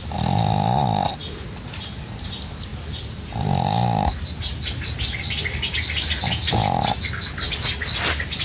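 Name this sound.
dog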